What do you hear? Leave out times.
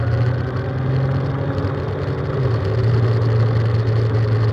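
Motorcycle engine running on the move, heard from the bike itself with wind rush.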